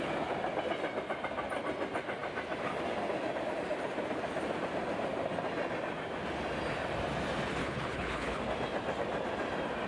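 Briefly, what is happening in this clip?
Freight cars (tank cars, boxcars and covered hoppers) rolling past: a steady, loud rumble of steel wheels on rail with continuous clickety-clack as the wheels pass over the rail joints.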